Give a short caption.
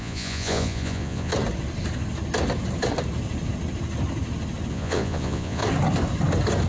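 Automated side-loader garbage truck working the curb: the diesel engine runs steadily while the hydraulic lift arm grabs and dumps plastic carts, with repeated knocks and clatters of the carts.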